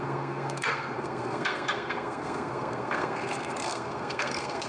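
Hand ratchet with a half-inch socket and extension working a starter mounting bolt loose: a few sharp metallic clicks and taps of the tool, over a steady low hum.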